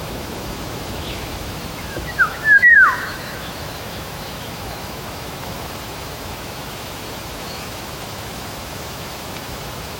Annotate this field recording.
Two, maybe three, Golden Orioles singing at each other from different positions in the landscape. The nearest one screeches once. Birch and beach leaves hiss in the breeze, a chaffinch sings in the distance and a woodpecker calls occasionally.